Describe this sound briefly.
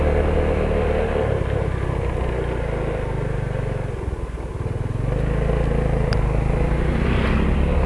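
Motorcycle running at road speed: a steady engine hum with road noise.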